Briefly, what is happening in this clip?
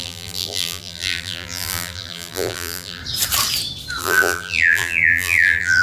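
Small birds chirping.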